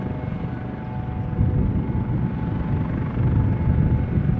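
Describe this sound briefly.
Airbus AS365 Dauphin twin-turbine helicopter running on the ground with its main rotor turning.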